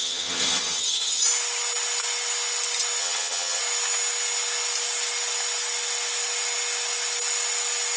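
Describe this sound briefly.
Table saw running steadily as ash leg blanks are pushed through the blade in a tenoning jig to cut tenons, with two brief dips in the sound.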